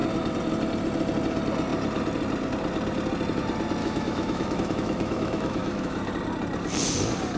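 Simson 50 cc two-stroke moped engine running at a steady speed, its pitch sagging slightly, with a short hiss about six and a half seconds in.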